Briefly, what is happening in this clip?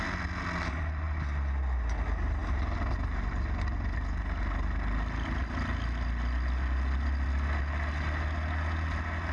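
Go-kart engine running close to the microphone as the kart is driven.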